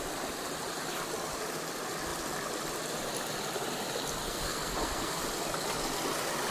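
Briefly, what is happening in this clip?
Shallow mountain stream running over rocks, with small cascades splashing between boulders: a steady rush of water.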